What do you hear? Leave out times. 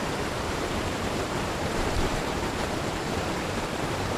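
Steady rush of stream water running over rapids.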